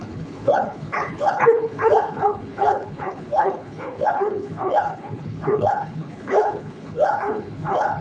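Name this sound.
dog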